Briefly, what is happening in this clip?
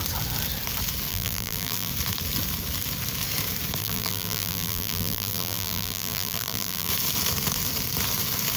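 Chicken pieces sizzling on a wire mesh grill over an open wood fire. A steady hiss runs throughout, with small clicks and pops from the meat and embers.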